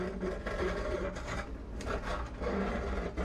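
Volvo 140 excavator's diesel engine and hydraulics working under load, with the pitch of the hydraulics rising and falling, and repeated grating and scraping as the steel bucket works against rock.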